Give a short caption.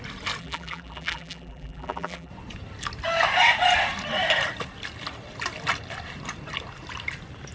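Hands swishing leafy greens and long stems in a steel bowl of water, with splashing and small clicks.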